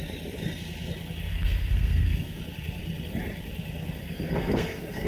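Adventure motorcycles riding on a gravel road, heard as a low engine rumble mixed with wind buffeting the microphone; the sound grows louder near the end as the bikes come closer.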